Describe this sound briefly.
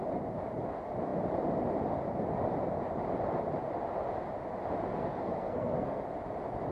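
Skis sliding and scraping over groomed, packed snow on a downhill run, mixed with wind rushing over the camera's microphone: a steady rushing noise that swells and eases a little.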